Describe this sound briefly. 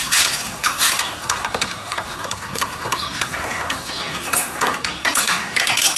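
Irregular light clicks and taps of small parts being handled and set in place by hand.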